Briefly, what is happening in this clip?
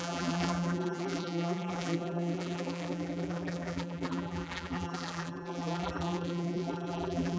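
Mitsubishi Lancer Evo IX rally car's turbocharged 2.0-litre four-cylinder engine revving hard at full throttle, its pitch climbing steeply and dropping back again and again through gear changes.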